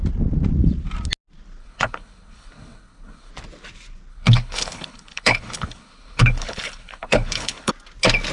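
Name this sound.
digging tool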